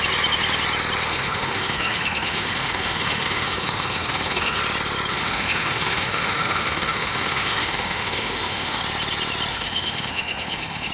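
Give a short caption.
Small engine of a Rotax-powered walk-behind mower running steadily under load while cutting through tall grass, with a high, shrill layer over the engine note.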